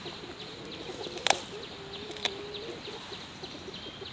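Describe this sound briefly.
Free-range chickens clucking.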